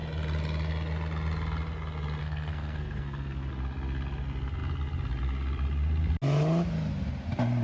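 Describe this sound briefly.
Off-road vehicle engines running and revving on a dirt hill track, the engine note rising and falling, with sudden changes in the sound a few times.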